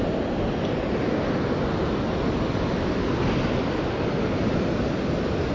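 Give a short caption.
Ocean surf: waves breaking and foam washing in around the shallows as a steady, loud rush, with wind rumbling on the microphone.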